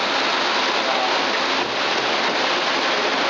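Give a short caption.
Steady, loud, hiss-like noise of running shop machinery.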